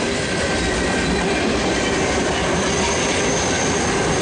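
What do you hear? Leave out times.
Freight cars rolling past at a crossing, steel wheels squealing in steady high tones and clacking over rail joints.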